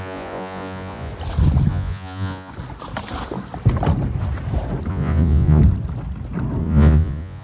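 Sea water washing over a pebble beach right at the microphone, with wind buffeting the microphone; a sharp knock about six and a half seconds in.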